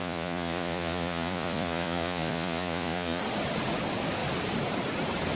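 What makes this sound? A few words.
mountain stream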